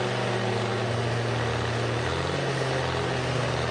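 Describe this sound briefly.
Land Rover TD5 five-cylinder turbodiesel engine running hard under load as the Discovery pulls on a tow strap in deep mud.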